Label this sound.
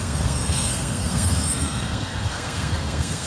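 freight train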